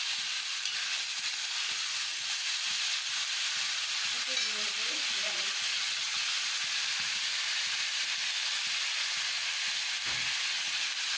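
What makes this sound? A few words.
frying meat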